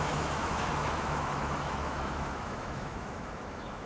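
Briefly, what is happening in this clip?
Street traffic: a motor vehicle passing close.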